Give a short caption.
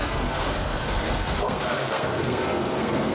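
Steady rushing roar of a C-705 anti-ship missile launching from a fast missile boat.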